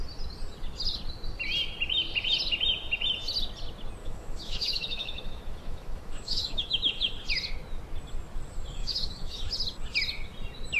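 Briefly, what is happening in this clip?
Small birds chirping and singing: a continuous run of short, high calls and quick little trills, several birds overlapping.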